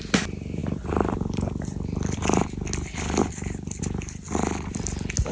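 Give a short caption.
Orange-and-white Korean shorthair cat purring steadily.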